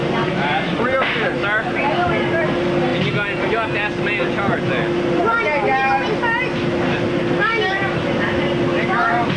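Many young people's voices talking and calling out over one another, some high and excited, with no one voice standing out. A steady hum runs underneath.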